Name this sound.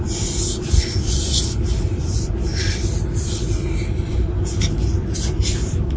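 handling noise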